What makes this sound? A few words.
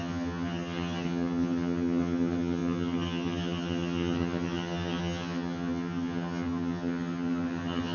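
engine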